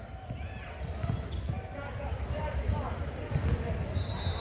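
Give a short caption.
Basketball game sounds on a gym's hardwood court: the ball bouncing and a few short high sneaker squeaks, under a steady background of players' and spectators' voices.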